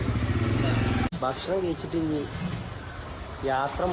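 A motor vehicle engine running close by in a busy street, with people's voices over it. The sound cuts off abruptly about a second in, then street hum and short snatches of talk carry on.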